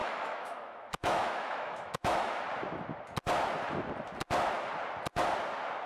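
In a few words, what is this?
rifle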